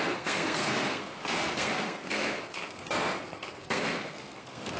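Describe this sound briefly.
Hailstorm: hailstones pelting the ground and nearby surfaces in a dense, irregular clatter of hard hits over a steady rushing noise.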